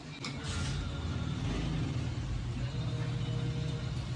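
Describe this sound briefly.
Busy street ambience: motor traffic running with people talking in the background, and a few sharp clicks through it.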